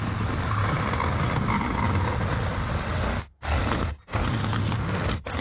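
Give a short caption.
Mastercraft cordless reciprocating saw cutting through very hard pallet wood.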